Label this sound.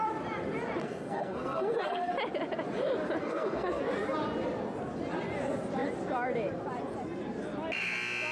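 buzzer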